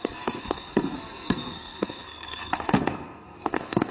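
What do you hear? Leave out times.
Fireworks going off: an irregular run of sharp bangs and pops, with several high whistles that fall slightly in pitch as shells rise.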